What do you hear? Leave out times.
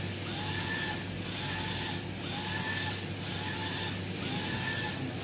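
UV flatbed printer running a print job: the print-head carriage shuttles back and forth.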